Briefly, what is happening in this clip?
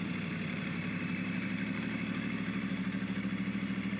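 Leguan bridge-laying tank on a Leopard 2 chassis, its V12 diesel engine running steadily while the hydraulics slide the bridge sections out, with a thin whine over the engine note.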